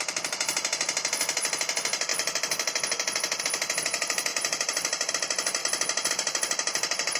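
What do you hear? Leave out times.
Old single-cylinder piston air compressor running on its electric motor, the pump pounding in a fast steady beat as it builds pressure in the tank.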